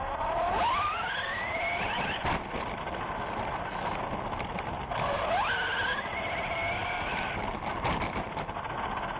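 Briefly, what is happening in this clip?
Mad Fighter RC buggy driving, heard from its onboard camera.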